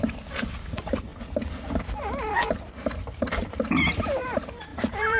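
Newborn Laika puppy squealing in short, high, wavering cries, twice, against a run of quick wet clicks and smacks. A louder sharp burst comes about four seconds in.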